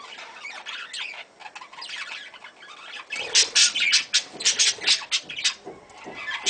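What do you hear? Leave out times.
A flock of budgerigars chattering.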